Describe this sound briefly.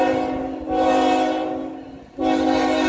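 Approaching Canadian National freight locomotive sounding its multi-note horn in two long blasts.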